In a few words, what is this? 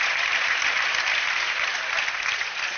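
applause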